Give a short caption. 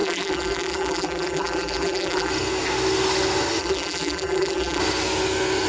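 Hitachi Zaxis 110MF hydraulic excavator running steadily while its bucket digs mud out of a ditch, a constant machine hum with a steady tone over it.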